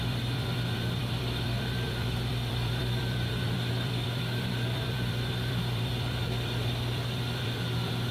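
A CNC milling machine running steadily: a constant low hum under a high, slightly wavering whine. The sound cuts off abruptly near the end.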